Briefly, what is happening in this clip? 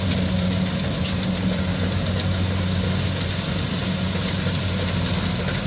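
Kubota DC68G combine harvester running steadily as it cuts ripe rice: a steady low engine drone.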